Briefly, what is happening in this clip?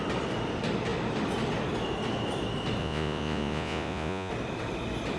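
R160 subway train motors whining upward in pitch as a train pulls out.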